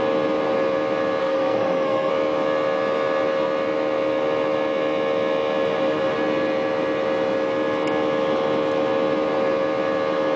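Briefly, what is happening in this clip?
Airbus A320-232's IAE V2500 turbofan engines heard inside the cabin while climbing out after takeoff: a steady loud roar with a constant droning hum.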